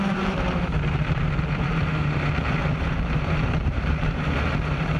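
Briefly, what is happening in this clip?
Raket-class kart's two-stroke engine running hard, heard close up from the kart itself.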